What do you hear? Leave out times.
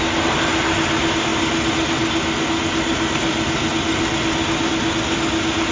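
Steady cabin noise inside a moving MSRTC bus at cruising speed: engine and road noise with a constant low hum.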